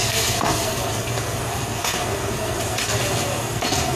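Butcher's heavy knife chopping into a goat head on a wooden stump block: four sharp separate chops, roughly a second apart, the first one softer.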